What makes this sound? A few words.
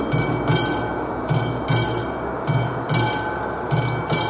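crossing bell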